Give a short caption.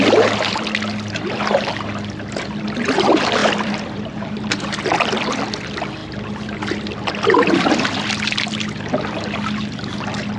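Kayak paddle strokes.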